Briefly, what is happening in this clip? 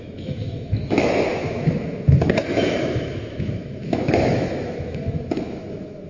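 Squash rally.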